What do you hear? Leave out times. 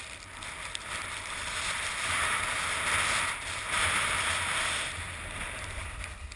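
Wind buffeting the camera microphone over the hiss of sliding down a groomed ski slope, surging and easing several times.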